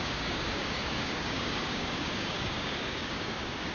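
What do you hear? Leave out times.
Steady, loud rush of wind over the microphone of a camera riding on a Skywalker RC plane as it dives, a even hiss with no clear motor tone.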